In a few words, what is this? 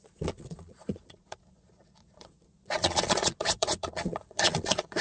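router plane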